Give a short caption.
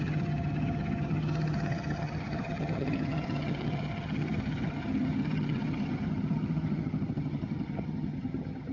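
Kubota RT120 walking tractor's single-cylinder diesel engine running steadily under load as its cage wheels churn through paddy mud, fading gradually as it moves away.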